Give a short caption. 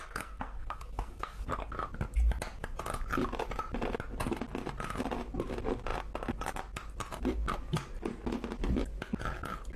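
Close-up crunching and chewing of hard, crumbly chunks, a continuous run of crisp crackles as the pieces are bitten and ground between the teeth.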